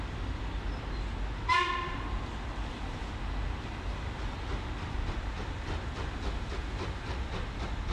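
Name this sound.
steam locomotive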